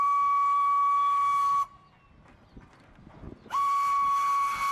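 Steam locomotive whistle blowing two long, steady single-note blasts. The first cuts off about two seconds in and the second begins just before four seconds in, with a quiet rumble between them.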